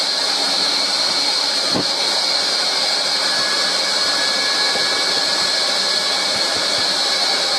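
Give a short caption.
Hot-air plastic welding gun blowing a steady hiss while the plastic filter box is tacked together.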